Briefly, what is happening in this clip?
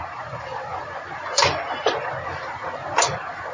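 Relay in a homemade phase changer clicking as it operates.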